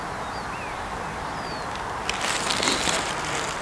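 Small birds chirping in the background with short gliding calls. About two seconds in, a stretch of rustling with a few light knocks begins and is the loudest sound.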